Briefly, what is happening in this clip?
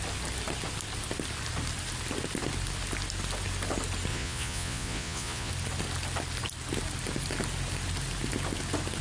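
Steady rain falling, an even hiss with many separate drops ticking close by, over a faint low rumble.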